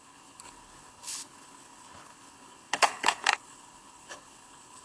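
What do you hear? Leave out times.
Plastic clicks and clatter of a clip-lock lid being handled on a glass food container.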